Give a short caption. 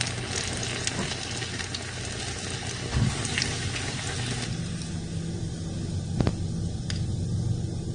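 A battered bread slice deep-frying in hot oil in a nonstick pan: a steady crackling sizzle.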